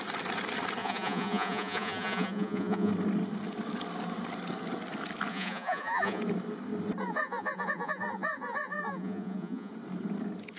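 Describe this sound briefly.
A twin-shaft shredder's steel cutters are running and chewing through plastic: a steady grinding hum with dense crackling and crunching.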